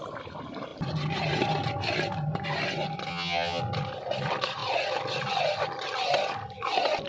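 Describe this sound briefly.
Liquid poured into a large wok of frying cow-head meat, sizzling and bubbling.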